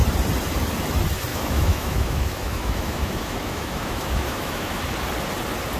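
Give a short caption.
Heavy downpour.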